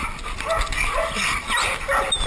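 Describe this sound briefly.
A group of dogs barking and yipping now and then, with whimpers among them.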